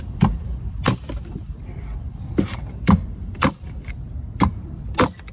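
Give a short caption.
Bostitch 2-in-1 corded electric staple gun firing staples through carpet treads into wooden stair steps.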